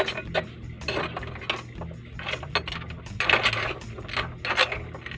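Clam shells clinking against each other and against a metal spoon and pan as the clams are picked out of the sauce. It is an irregular string of sharp clinks and short scrapes, loudest a little past halfway.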